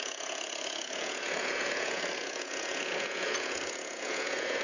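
Electric hand mixer running steadily, its beaters beating eggs into thick chocolate cake batter in a glass bowl.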